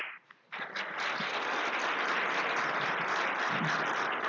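Audience applauding: after a single short knock, clapping starts about half a second in and stops abruptly shortly before the end.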